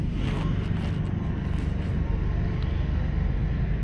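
Steady low background rumble picked up by a phone's microphone, with a few faint rustling scrapes in the first couple of seconds.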